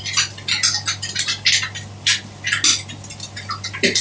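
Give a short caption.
Scattered light clicks and crackles of baked chicken being torn apart by hand, with a few soft knocks, over a faint steady low hum.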